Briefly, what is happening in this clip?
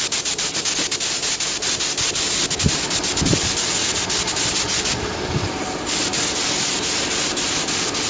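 Rotary power sander-polisher running with its pad pressed against a plastic car bumper, giving a steady, rough, gritty hiss.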